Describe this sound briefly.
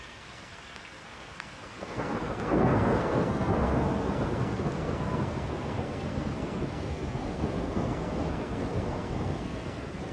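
Steady rain falling.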